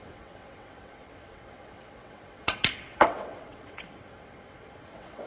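Snooker cue striking the cue ball, then about half a second later a louder, sharp click as the cue ball hits the brown, followed by a faint tap a moment after; the brown is potted.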